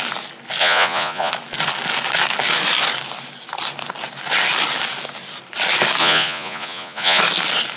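Silicone spatula folding thick red velvet cake batter in a glass mixing bowl: wet swishing and scraping strokes, about one a second, with a sharp click of the spatula against the glass near the end.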